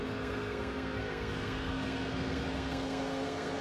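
1969 Camaro race car's 2,000-horsepower boosted engine running hard at high speed in a steady drone, over a rushing wind and tyre noise.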